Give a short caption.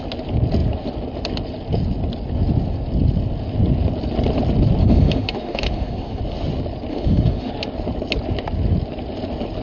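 Mountain bike riding slowly over a loose, rocky trail: the tyres roll over stones and the bike rattles, with scattered sharp clicks and knocks.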